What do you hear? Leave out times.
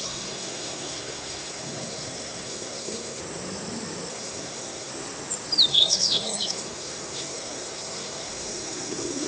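Meadow bunting singing.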